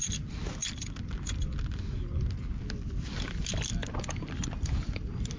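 Scattered metallic clinking and jingling of heavy horses' harness chains and fittings, over a steady low rumble.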